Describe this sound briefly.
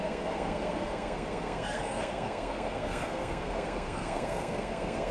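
EN57 electric multiple unit heard from inside the passenger car while running: a steady rumble of wheels on the track, with several short, high squeaks.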